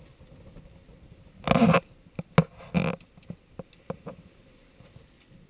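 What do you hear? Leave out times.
Wind and sea noise aboard a sailing yacht under way in a choppy sea.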